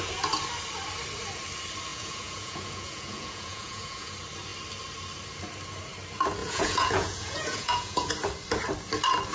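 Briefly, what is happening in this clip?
Rice frying and being stirred in hot oil in an aluminium pressure cooker.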